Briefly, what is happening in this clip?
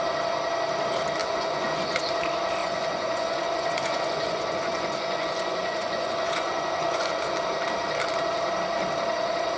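Gear-driven REX 6590 pipe threading machine running steadily, turning a large pipe in its chuck while the wheel pipe cutter is fed in to cut it. It gives a steady whine with faint ticking.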